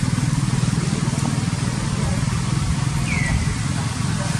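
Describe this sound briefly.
An engine running steadily at low revs, a low even drone with a rapid pulse.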